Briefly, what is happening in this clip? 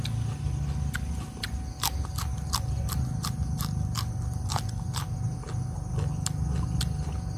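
A person chewing grilled squid close to the microphone: irregular crisp clicks and smacks over a steady low rumble.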